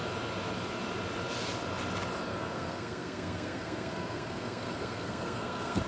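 Steady machine hum with a low rumble and a faint steady high tone, from a running motor such as a fan or appliance.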